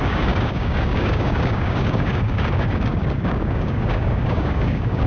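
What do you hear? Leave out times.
Wind buffeting the action camera's microphone on a moving Honda XRE 190 motorcycle at around 60 km/h, a loud steady rush, with the bike's single-cylinder engine running underneath.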